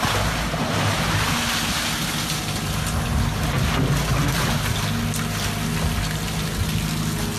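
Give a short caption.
Hyundai 140 excavator's diesel engine running steadily under digging load, with stretches of hiss as the boom and bucket work.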